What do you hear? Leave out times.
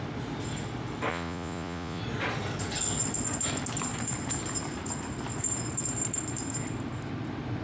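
Small terrier puppy whimpering.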